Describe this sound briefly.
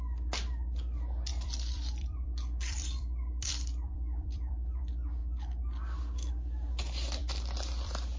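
Loose plastic Lego bricks clicking and clattering against each other and the hard wooden floor as a hand rummages through a pile of them. Single sharp clicks stand out a few times.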